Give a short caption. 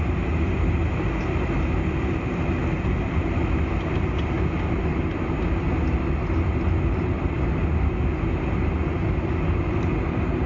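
Steady cabin noise of a Boeing 747-400 taxiing: the low rumble and hum of its four engines at taxi power, heard through the fuselage.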